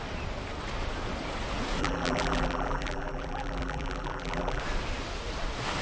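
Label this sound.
ocean waves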